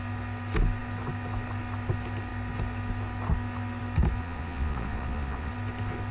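Steady mains hum on the recording, with a few faint keyboard and mouse clicks and two low thumps, about a second in and just after four seconds in.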